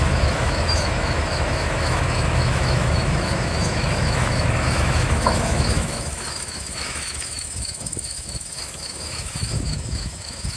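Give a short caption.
Crickets chirping in an even, rhythmic pulsing trill.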